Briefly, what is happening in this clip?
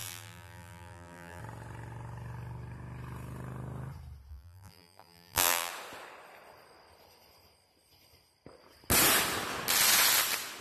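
Consumer aerial fireworks bursting overhead.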